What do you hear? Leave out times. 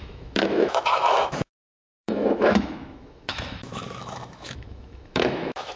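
Fingerboard wheels rolling and scraping on a small concrete bank ramp, with sharp clacks from tail pops and board landings on the concrete and the desk. Several short takes, each cut off by a sudden gap of silence.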